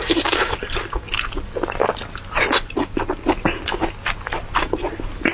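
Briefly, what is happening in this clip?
A person biting and chewing food close to a clip-on microphone, a steady stream of small crunches and chewing clicks.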